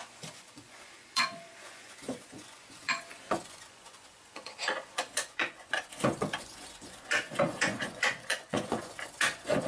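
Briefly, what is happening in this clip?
Metal clanks and clinks as a new electric motor is lifted and wiggled into its mounting bracket on a pillar drill head, with a tapered punch through the pivot hole.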